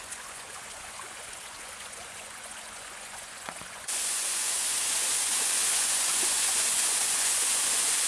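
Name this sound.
waterfall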